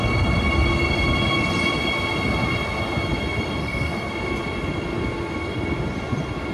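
Queensland Rail electric multiple unit moving off along the platform: a steady rumble of wheels on the track under a steady, unchanging electric whine from its traction equipment, easing slightly toward the end as the train draws away.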